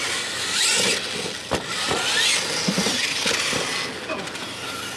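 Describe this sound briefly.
Electric Losi LMT radio-controlled monster trucks racing on dirt: brushless motors whining up and down in pitch as they accelerate and slow.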